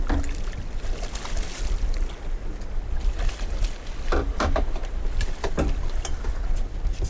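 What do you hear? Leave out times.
Steady low wind rumble on the microphone aboard a small open boat, with several sharp knocks and clicks.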